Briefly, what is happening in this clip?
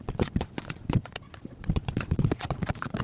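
Rotted marine plywood being pried and broken out of a fiberglass boat transom with a long-handled bar: irregular knocks, cracks and scrapes of the bar against the wood and fiberglass.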